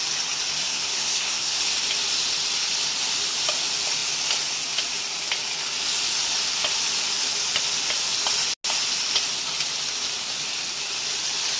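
Chicken strips and carrot sticks sizzling steadily in a frying pan as they are stir-fried with a wooden spatula, which scrapes and taps the pan now and then. The sound cuts out for an instant about eight seconds in.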